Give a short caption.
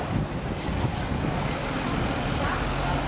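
City street traffic: cars driving past on the road, a steady low rumble.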